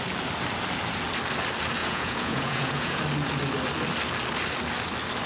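Dak-galbi sizzling steadily in a large hot pan, a continuous crackling hiss close to the microphone.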